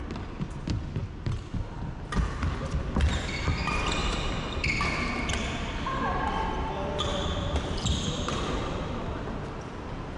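A few sharp smacks of badminton rackets hitting a shuttlecock, then sports shoes squeaking repeatedly on a wooden court floor through the middle, all echoing in a large hall.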